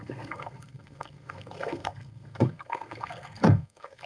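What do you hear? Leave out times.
Kayak paddle strokes.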